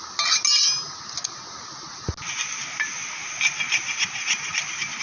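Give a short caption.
Irregular sharp knocks and taps of a heavy chopping knife striking and splitting a bamboo stick, some blows landing on stone beneath, over a steady background hiss.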